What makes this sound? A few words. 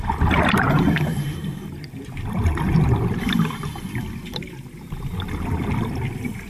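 exhaust bubbles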